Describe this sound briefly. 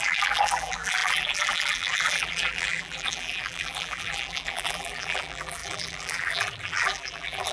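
Pineapple juice being poured from an aluminium pot through a plastic mesh strainer into a steel vessel, splashing and trickling.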